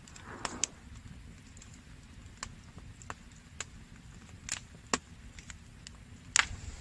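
Scattered sharp clicks and light snaps, about ten at irregular intervals, over a faint low rumble.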